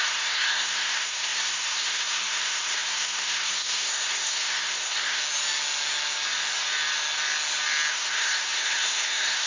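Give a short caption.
Handheld angle grinder with an abrasive flap disc running against a steel katana blade, grinding rust off it: a steady, continuous abrasive hiss over the grinder's motor hum.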